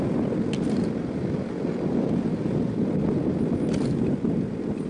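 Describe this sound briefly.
Wind and road noise from riding a bicycle through city streets, with a steady low rumble and scattered small clicks and rattles.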